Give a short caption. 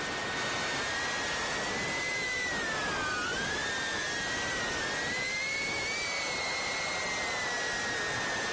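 Tiny FPV whoop drone's motors and propellers whining loudly: several close high tones that rise and fall together with the throttle.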